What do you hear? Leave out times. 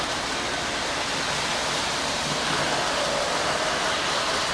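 O gauge model trains running on three-rail track.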